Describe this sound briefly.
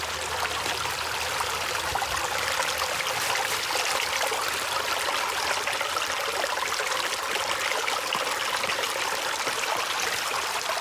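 Shallow woodland creek trickling and flowing over stones and leaf litter, a steady water sound.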